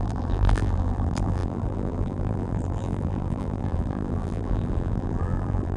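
Outdoor background noise: a steady low rumble with a couple of faint clicks and a few short faint chirps.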